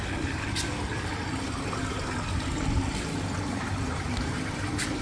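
Swimming pool water trickling steadily, with a faint hum beneath it and a couple of light clicks.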